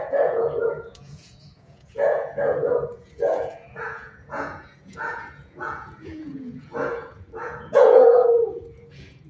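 A dog barking over and over, about a dozen short barks in quick succession with a brief pause about one and a half seconds in. The loudest and longest bark comes near the end.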